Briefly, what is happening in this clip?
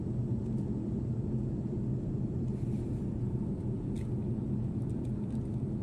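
Steady low roar of an airliner's cabin in flight, engine and airflow noise heard from a window seat, with a few faint clicks.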